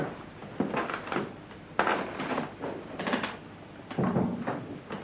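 A series of irregular knocks and thuds, each dying away quickly, spaced about half a second to a second apart.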